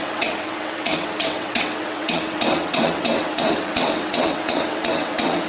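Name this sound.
hammer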